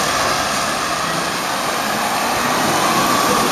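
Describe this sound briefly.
Garbage truck, a Peterbilt 320 with a Wayne Curbtender body, running on a recycling route: its engine and hydraulics drone and swell as it works the curbside carts, with occasional sharp bangs.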